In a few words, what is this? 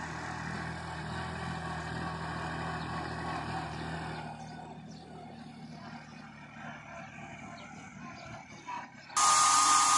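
sprayer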